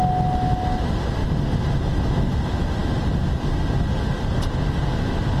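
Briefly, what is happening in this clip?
Cabin noise of a TBM 850's Pratt & Whitney PT6A turboprop engine and MT propeller: a loud, steady drone with a faint high whine.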